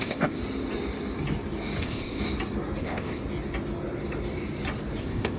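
Antique German pendulum wall clock ticking, with a knock and clatter right at the start as its case is opened and its hands are handled.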